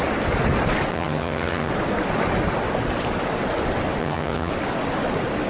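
Steady rush of a choppy sea with wind, and light wind noise on the microphone.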